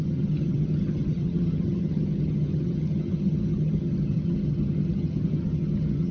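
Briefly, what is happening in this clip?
Cabin noise of a Boeing 777-200ER taxiing: a steady low rumble from the engines and the wheels rolling on the taxiway, with a constant low hum.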